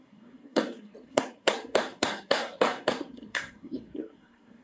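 A child's hand slapping the bottom of an upturned plastic bucket on a stone floor, about nine quick sharp taps, three or four a second, that stop about a second before the end. The tapping loosens the moulded sand inside so that it comes out in one piece.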